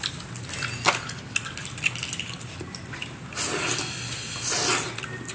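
Boiled crawfish being peeled and eaten by hand: small cracks and clicks of shell, with wet sucking and chewing, and two longer, noisier sucks about three and a half and four and a half seconds in.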